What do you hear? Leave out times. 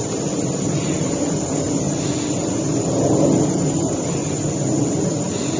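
Insects chirping in a high-pitched, regular pulsing rhythm, over a low steady background rush.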